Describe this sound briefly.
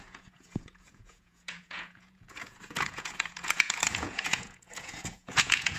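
Cardboard product box handled and opened by hand: a few light picks and scrapes as the seal sticker is worked loose and the flap opened.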